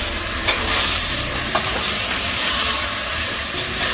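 Chicken pieces sizzling in hot oil in a stainless steel pot while being stirred with a wooden spoon, a steady hiss with a couple of light knocks of the spoon against the pot.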